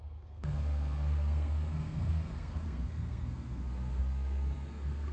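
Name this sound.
vehicle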